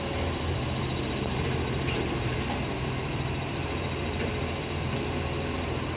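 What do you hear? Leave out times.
Diesel engine of an Iveco ACCO side-loader garbage truck running as the truck approaches, growing steadily louder, with a few brief sharp sounds on top.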